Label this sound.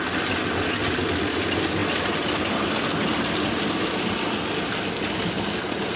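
model train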